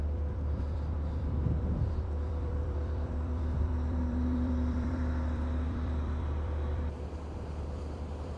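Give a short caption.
Steady low rumble of an inland tanker barge moving slowly into a lock chamber.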